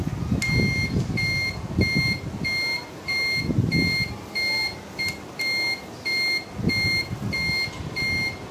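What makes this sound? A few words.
indicator beeper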